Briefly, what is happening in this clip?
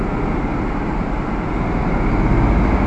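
ČD class 754 "Nurek" diesel-electric locomotive pulling a passenger train out of the station, its engine running under load and a whine rising steadily in pitch as the train gathers speed.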